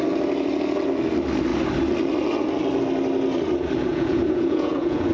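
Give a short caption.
Ford Mustang's engine running as the car drives slowly past and away, a steady exhaust note throughout.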